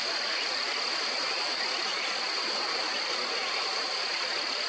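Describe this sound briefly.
Steady outdoor ambience: a continuous high-pitched insect chorus that holds one level throughout, over an even rushing background noise. No distinct bird calls stand out.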